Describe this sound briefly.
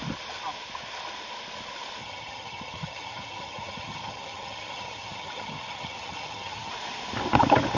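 A small waterfall pouring into a pool, a steady rush that grows louder as it is approached.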